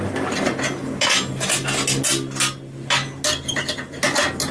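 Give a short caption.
Steel rebar clinking against a bench-vise bending jig and a steel lever bar as it is set in and bent by hand.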